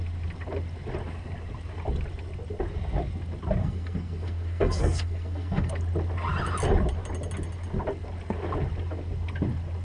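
Water slapping and knocking against the hull of a small fishing boat drifting with its engine switched off, in irregular small splashes and knocks over a steady low hum.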